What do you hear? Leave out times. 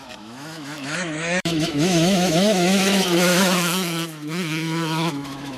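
Dirt bike engines revving, their pitch rising and falling with the throttle.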